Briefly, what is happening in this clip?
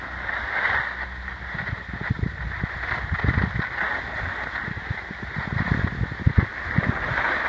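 Skis hissing and scraping over packed snow during a downhill run.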